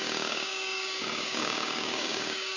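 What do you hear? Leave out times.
Electric mixer whipping heavy cream, its motor running with a steady whine.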